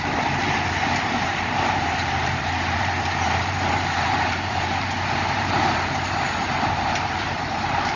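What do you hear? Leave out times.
Ing. Bonfiglioli Drake 16 hammermill compact shredder plant running: a loud, steady machine drone with a continual clatter of sharp metallic knocks from scrap being shredded and conveyed.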